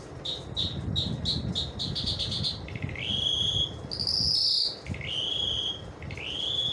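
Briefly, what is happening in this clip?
Caged lark (an Irani jal) singing.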